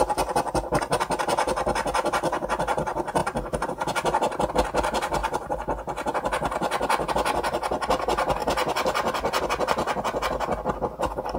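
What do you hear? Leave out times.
A coin scratching the scratch-off panel of a paper lottery scratchcard in fast, continuous back-and-forth strokes.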